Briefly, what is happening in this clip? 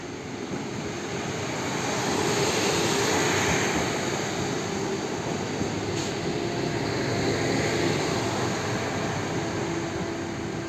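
Newag Impuls electric multiple unit pulling into a station.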